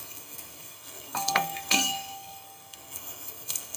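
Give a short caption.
Steel spoon clinking against metal while oiling a paratha on the tawa.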